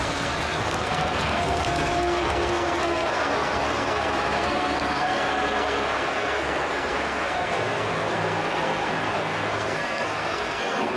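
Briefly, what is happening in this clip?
Steady crowd noise from a packed baseball stadium: a continuous wash of cheering and chatter with scattered single voices rising out of it.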